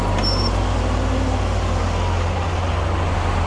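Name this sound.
construction machinery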